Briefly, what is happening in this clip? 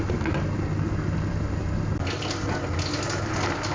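Elephant foot yam cubes sizzling in a steel kadai as they are stirred with a spatula.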